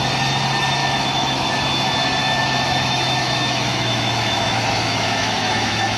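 Engine of a Mitsubishi Fuso tanker truck running steadily as the truck crawls through mud, a constant low hum under a wide noisy rumble.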